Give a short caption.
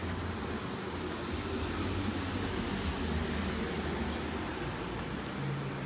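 City street traffic noise: a steady low hum of vehicle engines with a wash of road noise.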